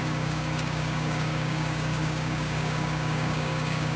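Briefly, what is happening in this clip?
Allis Chalmers 416 garden tractor's Kohler K341 single-cylinder engine running at a steady speed, driving the composter attachment as dry leaves are fed in and shredded. It is a continuous, even mechanical hum with no change in speed.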